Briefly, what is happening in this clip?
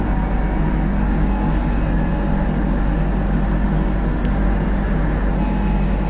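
Steady running noise of the KA Kaligung passenger train heard from its rear end: a constant low rumble with a steady hum, and no distinct rail-joint clicks.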